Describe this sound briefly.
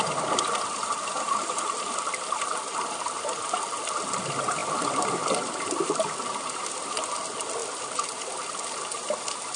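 Underwater sound of scuba divers breathing through regulators.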